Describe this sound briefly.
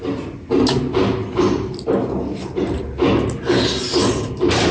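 Close-miked chewing.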